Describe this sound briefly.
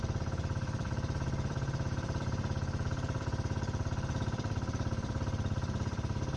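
Engine of a motorized outrigger boat running steadily under way, a loud even drone that holds the same pitch throughout.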